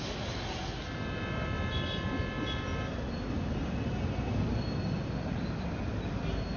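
Street traffic noise with a vehicle horn sounding steadily for about two seconds, starting about a second in.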